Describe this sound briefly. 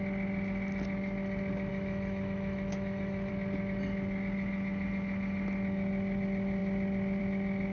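Tractor engine running steadily, heard from inside the cab.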